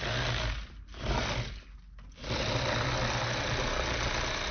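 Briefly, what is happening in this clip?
Bubba electric fillet knife running in five bursts, its motor-driven reciprocating blades sawing through a crappie to cut a fillet.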